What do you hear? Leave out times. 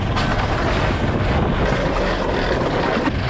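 Alpine coaster sled running fast down its steel rail: a steady, loud rumble of the wheels on the track, mixed with wind rushing over the microphone.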